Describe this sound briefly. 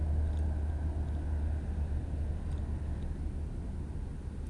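Low, steady engine rumble of a passing vehicle that fades gradually away.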